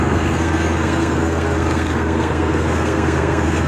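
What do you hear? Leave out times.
State Railway of Thailand diesel locomotive 4227, still with its original engine, running steadily under load while hauling a passenger train up the Pha Sadet–Klang Dong grade. Heard through an open carriage window, its steady low drone is mixed with wheel-on-rail noise and wind.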